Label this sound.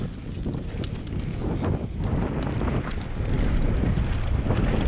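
mountain bike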